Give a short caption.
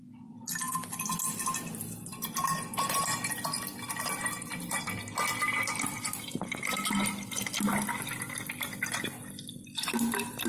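Rose syrup being poured from a steel vessel into a glass bottle, trickling and splashing as the bottle fills.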